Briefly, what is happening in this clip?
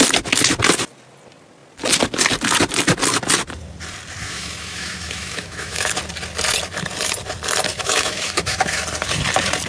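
Hands squeezing, poking and stretching slime: dense crackling and popping clicks.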